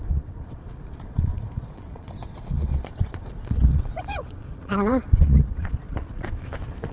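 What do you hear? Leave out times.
Irregular knocks, bumps and rustles of hands and gear handling close to a body-worn camera's microphone, with a few brief vocal sounds.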